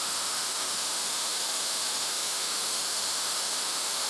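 Spaghetti squash strands frying in a pan: a steady sizzling hiss.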